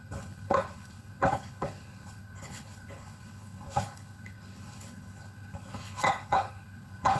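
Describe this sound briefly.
Hands mixing and kneading flour dough in a bowl: soft squishing and rubbing with scattered small clicks and a few sharp knocks against the bowl.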